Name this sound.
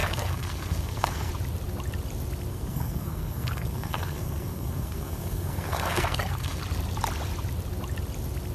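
waves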